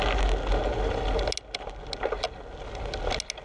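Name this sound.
mountain bike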